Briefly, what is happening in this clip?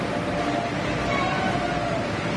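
Steady drone of the electric air blowers that keep the inflatable bounce houses up, a low rumble with a faint hum, with distant children's voices faintly in the background.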